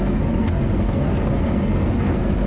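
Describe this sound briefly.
Airbus A321neo jet engines running at taxi power, heard inside the passenger cabin as a steady low rumble with a faint steady hum above it.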